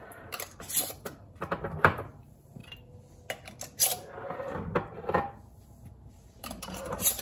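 Metal screw bands being twisted onto glass mason jars, tightened fingertip tight: a series of short scraping twists and light clicks of metal on glass, several in a row.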